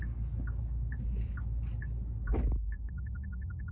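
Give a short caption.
Car cabin with the engine running as a steady low hum, and clicks and rustling as the driver climbs out.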